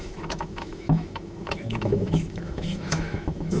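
Scattered soft clicks and taps over a low steady hum, with one slightly louder knock about a second in.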